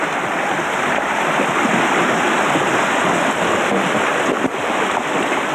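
Shallow river water rushing over stones and around a poled bamboo raft: a steady hiss of running water.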